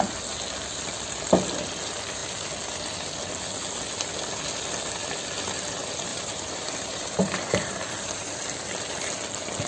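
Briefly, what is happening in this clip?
Chicken breast pieces and chopped peppers sizzling steadily in a frying pan, with a few scattered sharp knocks as the food is stirred.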